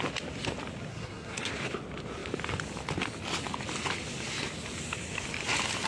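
Soft rustling and shuffling of tent nylon and a plastic groundsheet tarp as someone moves out of a small tent, with scattered light crinkles and ticks.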